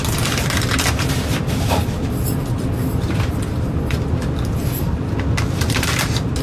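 Light crinkling and rustling of a small plastic tea-flower wrapper being handled, with scissors snipping it open near the end.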